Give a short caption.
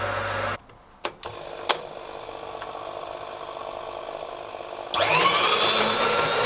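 Halifax 524 metal lathe, a heavier Atlas clone, running steadily while a tool bit takes a facing cut on a metal workpiece.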